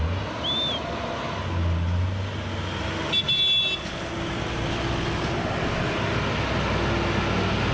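Truck engines running as box trucks pass close by on a mountain road, with a short horn toot about three and a half seconds in as a light refrigerated box truck goes past.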